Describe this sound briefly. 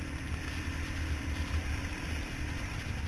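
Single-cylinder four-stroke dirt bike engine running as it rides a rough trail, with irregular knocks and rattles from the bumps.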